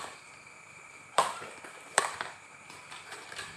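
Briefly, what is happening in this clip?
Badminton rackets striking a shuttlecock in a rally: four sharp hits.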